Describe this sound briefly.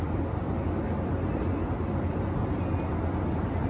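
Steady cabin noise of a twin-engine Airbus A320-family jet in flight: a loud, even drone of engines and rushing air, heaviest in the low end.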